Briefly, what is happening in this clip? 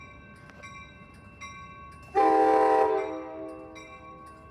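A passing bilevel passenger train led by a cab car sounds its multi-tone horn.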